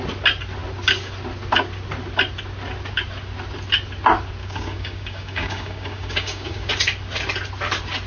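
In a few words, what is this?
screwdriver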